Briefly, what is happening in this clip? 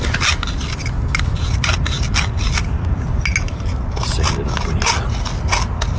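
Handheld tube cutter being worked around copper water pipe: an irregular run of short, sharp metallic clicks and scrapes, over a steady low rumble.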